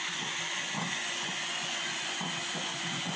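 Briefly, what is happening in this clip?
Electric hand mixer running steadily, its beaters whipping a white cake mixture in a steel bowl.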